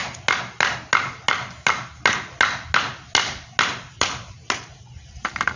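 A blunt kitchen knife chopping down on hard ketapang (Indian almond) nuts on a wooden board, about three sharp knocks a second, as it tries to split the stone-hard shells. The chopping stops about four and a half seconds in, with a few lighter knocks after.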